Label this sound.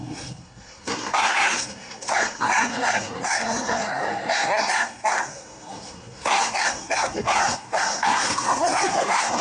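dog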